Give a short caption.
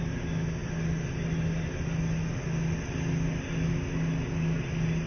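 Steady low engine hum, pulsing evenly, with faint quick ticks repeating high above it.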